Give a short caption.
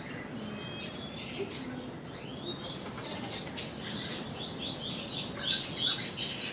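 A chorus of small birds chirping and singing, with many quick, high-pitched notes overlapping.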